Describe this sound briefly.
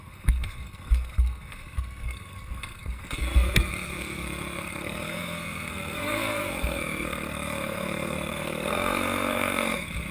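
Dirt bike engine running along a rough trail, heard through a helmet-mounted camera with many irregular low thumps from the bumps and buffeting.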